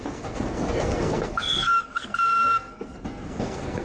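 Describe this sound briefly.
Heritage steam train heard from aboard a carriage: steady running rumble with wheels clacking over rail joints.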